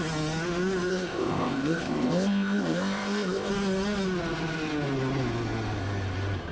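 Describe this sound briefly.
1996 Honda CR125's 125cc two-stroke single-cylinder engine being ridden, revving up and down again and again as the throttle opens and closes.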